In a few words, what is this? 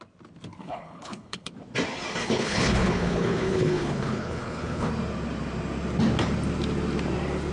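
car engine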